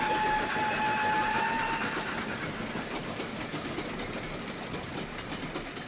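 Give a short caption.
Small diesel shunter's engine running with a knocking beat.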